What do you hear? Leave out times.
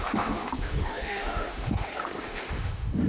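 Canoe being paddled on a slow creek: paddle strokes in the water and a few sharp knocks on the canoe, with wind rumbling on the microphone at times. Faint voices of other paddlers carry across the water.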